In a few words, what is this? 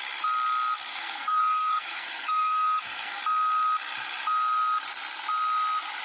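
toy excavator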